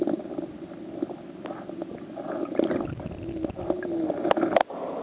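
River water heard through an underwater camera: a muffled, steady rushing with scattered clicks and knocks. The sound drops out briefly near the end.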